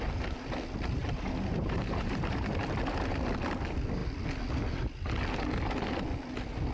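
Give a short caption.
Wind buffeting the microphone and knobby tyres rolling over dry dirt as a mountain bike descends a trail at speed, with frequent rattles and knocks from the bike over bumps.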